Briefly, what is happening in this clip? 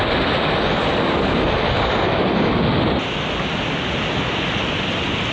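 Rushing whitewater of a river rapid heard from a kayak, a steady roar of water with spray splashing at the bow.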